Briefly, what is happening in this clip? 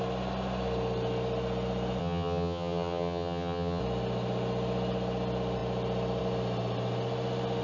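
Compact loader's engine running steadily with a steady whine over it while its sweeper-collector attachment picks up fallen leaves from the lawn.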